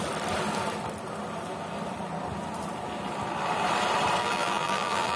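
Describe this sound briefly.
Mattress tape edging machine's 300 UB looper sewing head stitching binding tape onto a mattress edge.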